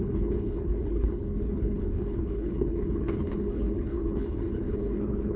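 Steady cabin noise inside a Boeing 737 MAX 8 on the ground with its CFM LEAP-1B engines idling: a low rumble under an even hum, with a single sharp click about three seconds in.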